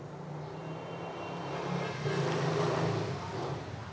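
A motor vehicle's engine running in the background, growing louder about halfway through and then fading, as if passing by.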